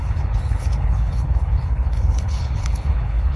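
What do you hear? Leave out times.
Small plastic clicks and rubbing as a plastic injection nozzle is screwed onto a foam cartridge by hand.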